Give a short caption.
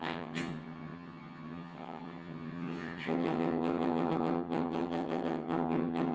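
Rubber mallet tapping a large wall tile to bed it into the tile adhesive.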